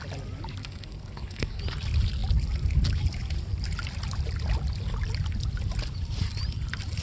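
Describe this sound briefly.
Wind rumbling on the microphone and water lapping at a rocky lake edge, with many small clicks and ticks scattered throughout.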